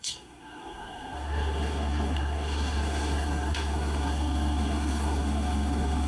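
Two sharp clicks, then the diffuser's small 12 V DC micro air pump starts up about half a second in and settles into a steady, pitched electric hum as the nebulizing diffuser puts out mist.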